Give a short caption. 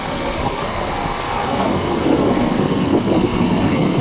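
Steady rushing noise of water and wind around a moving boat on a river, with faint distant voices.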